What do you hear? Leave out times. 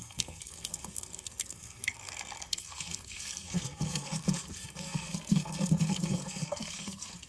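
Pool antifreeze being poured from a plastic gallon jug into a pool skimmer's throat.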